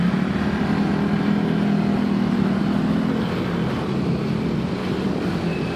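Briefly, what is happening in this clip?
Motor scooter and heavy city traffic.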